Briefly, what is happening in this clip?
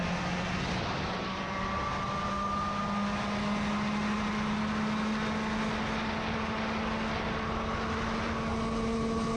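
Yamaha KT100 single-cylinder two-stroke kart engine running at racing revs.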